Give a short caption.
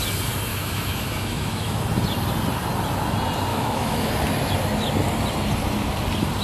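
Wind rumbling on the microphone outdoors.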